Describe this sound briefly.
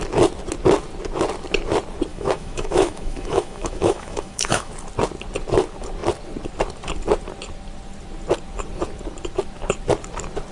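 Utz Honey Wheat Braided Twists, hard wheat pretzel sticks, bitten and chewed close to a clip-on microphone.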